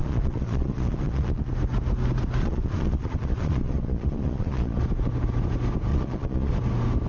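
A bass boat's outboard motor running steadily at speed, with wind rushing over the microphone.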